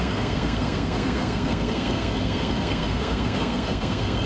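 Steady cabin noise inside a passenger airplane in flight: the even, low-heavy rush of engines and airflow, with a faint high whine joining about two seconds in.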